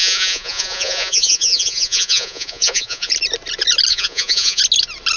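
Sped-up audio during a fast-forward: about a second and a half of hiss, then rapid, high-pitched chirping squeaks.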